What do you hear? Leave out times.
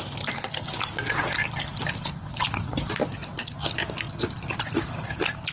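Close-up eating sounds: people chewing mouthfuls of noodle soup with beef and meatballs, with many irregular wet mouth clicks and smacks over a faint steady low hum.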